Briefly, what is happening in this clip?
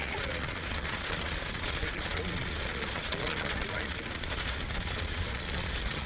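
Rain on a moving car, with tyres hissing on the wet road, over a steady low engine and road drone heard from inside the cabin.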